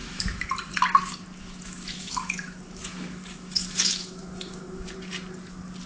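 Fresh lemon half squeezed by hand, its juice dripping and spattering in small irregular drips, a few louder about half a second in and about three and a half seconds in.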